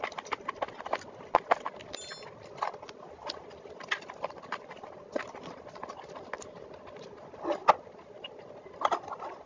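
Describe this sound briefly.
Close-miked eating sounds: wet chewing and lip smacking of rice and mutton curry eaten by hand, with fingers squishing and mixing the rice.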